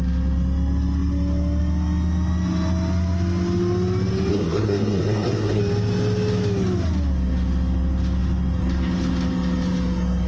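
City bus engine and drivetrain heard from inside the cabin as the bus pulls away: a steady low hum under a whine that rises in pitch for about seven seconds. The whine falls sharply about seven seconds in, then holds level.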